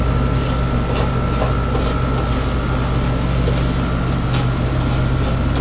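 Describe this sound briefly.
A steady kitchen fan hum with a faint high whine, and three sharp knocks of cookware being handled.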